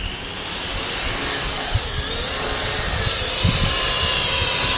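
Small quadcopter drone's electric motors and propellers whining as it lifts off and flies low, rising in pitch early on and growing louder.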